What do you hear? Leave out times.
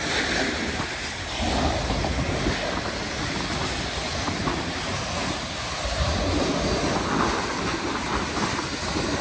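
Freight train of autorack cars rolling past: a steady rumble and rattle of wheels on rails, mixed with wind buffeting the microphone.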